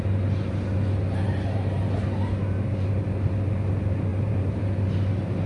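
A steady low hum with a faint constant tone above it, unchanging throughout.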